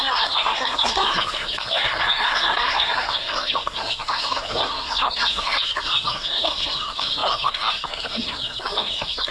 Sound effects > Animals
250719 084648 PH Roosters chickens and chicks outdoor
Roosters, chickens and chicks, outdoor. Recorded in the surroundings of Santa Rosa (Baco, Oriental Mindoro, Philippines)during July 2025, with a Zoom H5studio (built-in XY microphones). Fade in/out applied in Audacity.
chicken, atmosphere, rooster, field-recording, farm, chick, feeding, chickens, soundscape, poultry, outdoor, Philippines, countryside, Santa-Rosa, roosters, feed, chicks, ambience